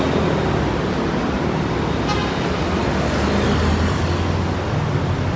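City road traffic passing below: a steady rumble of car and scooter engines and tyres, with a short tick about halfway through.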